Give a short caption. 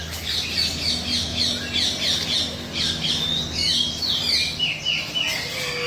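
Many small birds chirping in quick, repeated short calls over a steady low rumble.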